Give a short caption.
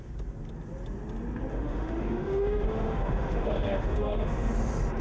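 Dodge Circuit EV's electric drive accelerating from nearly a standstill, heard inside the cabin.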